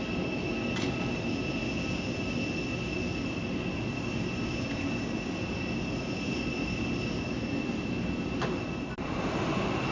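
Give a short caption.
Steady high-pitched whine over a broad rumble: aircraft machinery running on an airport apron.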